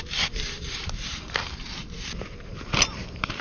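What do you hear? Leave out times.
Dry sticks and brush being handled while gathering firewood: irregular crackling, snapping and scraping of wood.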